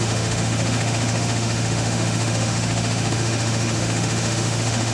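Boat engine running at a steady speed, a constant low drone with a hiss over it.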